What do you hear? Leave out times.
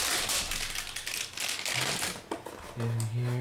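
Plastic shrink-wrap and cardboard of a trading-card hanger box being torn open and handled.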